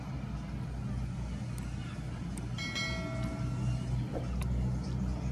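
A low, steady engine rumble, with a short pitched tone lasting about a second, about three seconds in.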